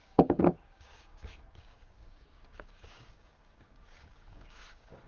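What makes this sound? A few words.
dough rolling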